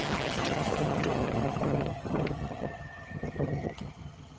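LNER Azuma high-speed train passing through at speed: a loud rush of air and wheel noise that drops away about a second in, followed by a fading run of clicks and knocks from the wheels on the rails as the train goes off.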